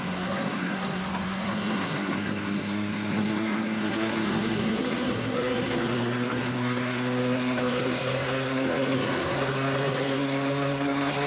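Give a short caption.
Homemade ultralight helicopter's engine running steadily with the rotor turning.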